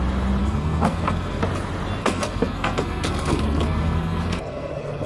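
Clicks, clacks and clunks from a fuel pump being worked by hand, as its buttons are pressed and the nozzle is handled, over a steady low hum. Near the end the hum gives way to a mid-pitched hiss.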